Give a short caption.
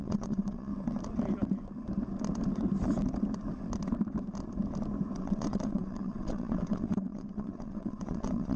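Mountain bike descending a rough forest trail at speed, heard close up from the handlebars: continuous tyre rumble and air rushing past, broken by frequent short clicks and knocks as the bike rattles over roots and rocks.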